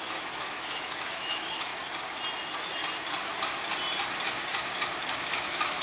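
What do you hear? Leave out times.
Diesel-hauled express train running through a station without stopping. The sound grows steadily louder as the locomotive draws level, with a rapid, even clicking of wheels over the rail joints.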